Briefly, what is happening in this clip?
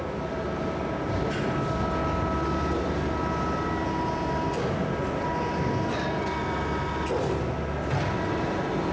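Maru Kikai 300-ton, 4-metre press brake running as it bends a long steel plate.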